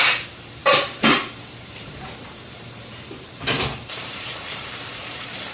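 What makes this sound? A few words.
frying pan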